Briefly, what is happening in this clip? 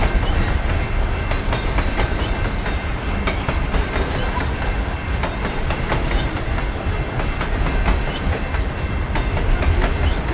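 Canadian National freight train's open-top hopper cars rolling past: a steady low rumble of steel wheels on rail with an irregular clatter of wheels over the rail joints.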